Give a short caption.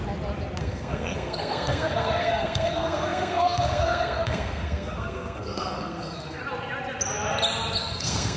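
Basketball bouncing on a wooden indoor court, a run of sharp thuds, in a large hall, with players calling out.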